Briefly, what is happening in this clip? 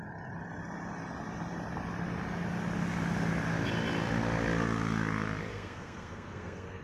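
Motorcycle engine passing close by.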